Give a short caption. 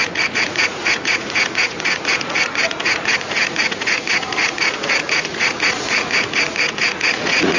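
Senfeng 100-watt laser engraver raster-engraving glass: the head's motors and belt drive whirr back and forth in a fast, even, pulsing rhythm.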